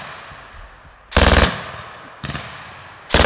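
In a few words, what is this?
machine gun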